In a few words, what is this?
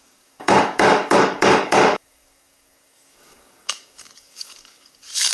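file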